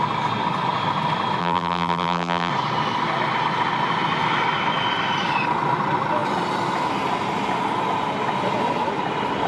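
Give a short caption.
Steady mechanical drone of 1:14 scale radio-controlled model trucks driving, over the busy din of a crowded exhibition hall.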